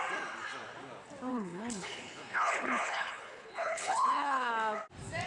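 A dog yipping and giving short cries that rise and fall in pitch, the longest and loudest a little before the end, over a background of people's voices. The sound breaks off suddenly just before the end.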